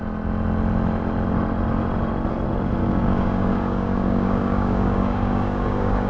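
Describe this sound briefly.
Motorcycle engine running steadily while riding.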